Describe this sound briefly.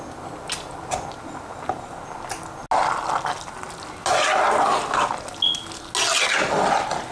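Slotted metal spatula stirring beef mince and tomato sauce in a stone-coated pot: quick taps and clicks of metal against the pot, and now and then a longer wet scraping swish through the sauce.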